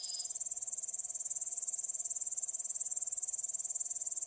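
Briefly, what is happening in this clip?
Continuous high-pitched insect chirring, like a chorus of crickets, steady throughout.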